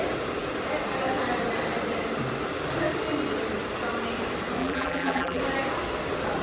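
Steady room noise in a hair salon, with faint voices talking in the background.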